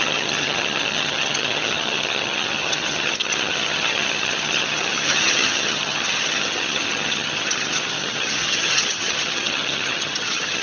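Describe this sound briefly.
A steady, even hiss of water, rain-like, with no single sounds standing out.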